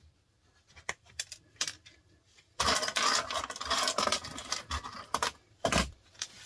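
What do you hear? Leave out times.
Small microwave microswitches and scrap parts being handled: scattered sharp clicks and clinks.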